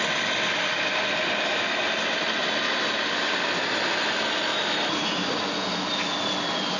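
Scale RC MAN 8x8 tipper truck driving, with a steady diesel engine sound, over background voices. The sound changes abruptly about four and a half seconds in.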